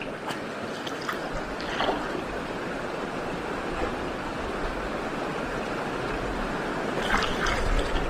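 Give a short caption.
Shallow, stony river flowing with a steady rush. Scattered sharp knocks and splashes.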